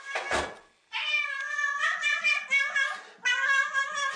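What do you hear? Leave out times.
A cat meowing loudly and insistently: a string of long, drawn-out meows one after another, as a cat greets its owner.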